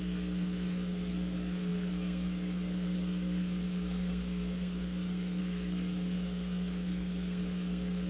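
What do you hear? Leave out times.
Steady low electrical hum with a few fainter tones above it and a faint hiss, unchanged throughout: line noise on the broadcast audio feed, with no sound from the track coming through.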